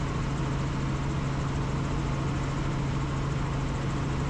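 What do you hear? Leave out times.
Helicopter in flight: loud, steady rotor and engine noise, a strong low hum over an even rushing hiss that does not change.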